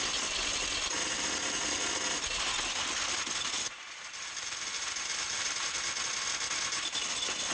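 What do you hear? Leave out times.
Dense, loud noise texture from an experimental sound-design track, spread from deep to very high pitches.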